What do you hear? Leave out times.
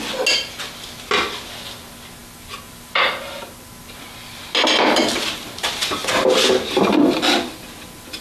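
Hand plane shaving walnut in long rasping strokes.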